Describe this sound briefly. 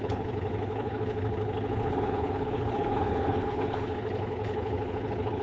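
SEA-PRO T9.9S two-stroke outboard motor running in a test tank. It idles steadily.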